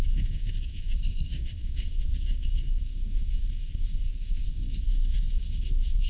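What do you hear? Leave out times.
Close-up scratching and rubbing on a wooden taiko drumstick (bachi) as it is handled and stroked, with a couple of soft knocks along the way.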